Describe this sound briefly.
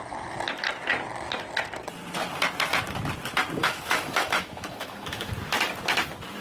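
Translucent blue balls rolling down a long clear pipe, with a rolling rumble and many sharp clicks as they knock against each other and the pipe wall.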